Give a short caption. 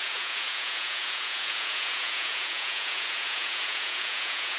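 Steady hiss of stream water rushing over small rocky cascades, heard close.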